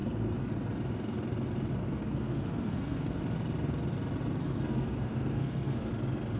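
Steady engine drone of heavy construction machinery running, a loud continuous rumble with no separate bangs.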